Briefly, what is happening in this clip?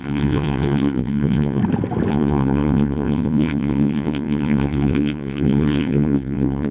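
Muffled underwater noise picked up through a camera's waterproof housing: a steady low rush of water with crackling air bubbles.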